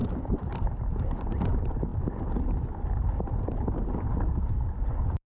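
Riding noise from a mountain bike on a rough, muddy trail, picked up by a bike-mounted camera: a steady low rumble of wind buffeting the microphone and tyres rolling, with many small knocks and rattles from the bike over bumps. The sound cuts out briefly near the end.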